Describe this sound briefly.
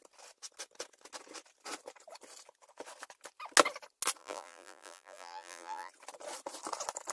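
Cardboard box being handled and opened by hand.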